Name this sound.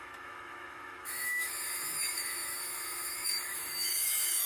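saw blade grinder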